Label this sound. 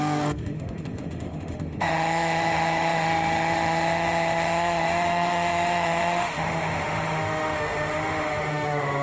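chainsaw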